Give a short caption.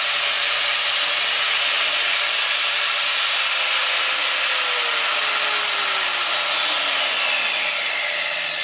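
Metabo WEV 11-125 Quick variable-speed angle grinder with a diamond cutting disc, running free with no load.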